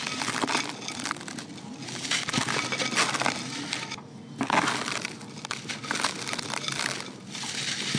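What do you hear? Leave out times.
Dry sand-cement bars crumbled by hand, gritty pieces and grains crackling and pouring into a clay pot, with two brief pauses.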